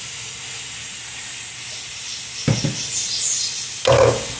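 Plastic funnel and sacolé bag handled while filling: a soft knock near the three-second mark and a louder, sharp plastic knock about four seconds in as the funnel is lifted out, over a faint steady hiss.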